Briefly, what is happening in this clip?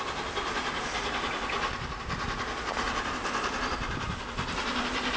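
Steam locomotive hauling a train under steam, its running growing steadily louder as it approaches.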